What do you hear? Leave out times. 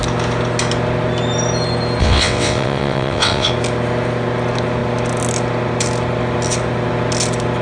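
A hand ratchet driver loosening the ignition coil mounting bolts on a small engine.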